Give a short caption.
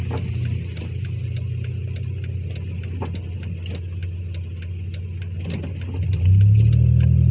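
Supercharged 3.8-litre V6 of a Chevrolet Impala SS heard from inside the cabin, idling steadily.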